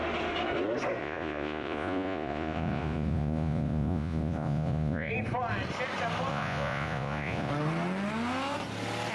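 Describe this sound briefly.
Street cars accelerating hard on a drag strip: engines at full throttle, pitch climbing through each gear and dropping at the shifts, over several long pulls one after another.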